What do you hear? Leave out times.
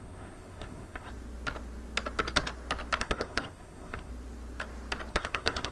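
Typing on a computer keyboard: irregular keystrokes in quick runs, with short pauses between them. A steady low hum runs underneath.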